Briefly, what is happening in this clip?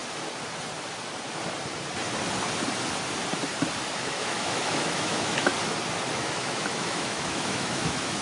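Steady wash of sea surf and wind on the shore.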